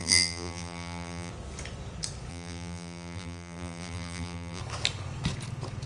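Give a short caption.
A teaspoon stirring and clinking against a ceramic mug of tea in two short spells, over scattered small clicks and taps from eating and a steady low hum.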